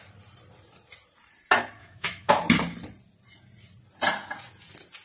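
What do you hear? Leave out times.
A metal ladle scraping and knocking against the inside of a metal pressure cooker while stirring cooked chicken biryani: about ten irregular clanks and scrapes.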